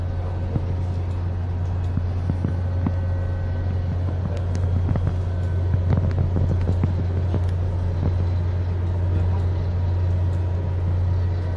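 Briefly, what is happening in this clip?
Steady low hum of ship machinery, with faint steady higher tones and scattered light clicks over it.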